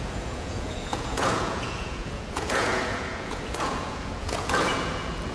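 Squash rally: the ball struck by the rackets and smacking off the walls of a glass court, a sharp hit about once a second with a short echo after each. Short squeaks from shoes on the court floor come between the hits.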